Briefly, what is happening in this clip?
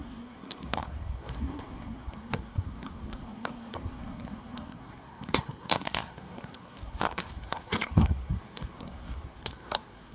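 Close-miked biting and crunching of a hard white lump.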